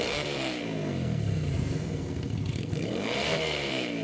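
Yamaha XV250 Virago's air-cooled V-twin through homemade open drag pipes, revved twice, each time rising quickly and falling back to idle. A quarter turn on the mixture screw has cured the lean-running popping, and it revs cleanly.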